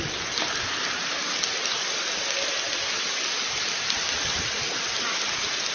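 Amplified sound of ants: a steady hiss with a few faint scattered ticks.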